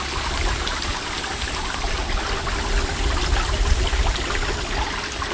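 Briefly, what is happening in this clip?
The Rabnitz, a small stream, flowing and trickling steadily over its bed, with a few brief low rumbles.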